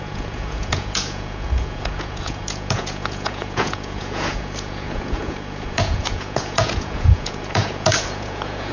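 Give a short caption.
Nunchaku being swung and caught: a string of short, sharp, irregular clicks and taps as the sticks knock together and slap into the hands and body.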